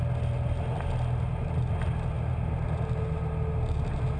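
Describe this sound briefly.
Small motorboat's engine running steadily while the boat is underway, a loud low drone that holds even throughout.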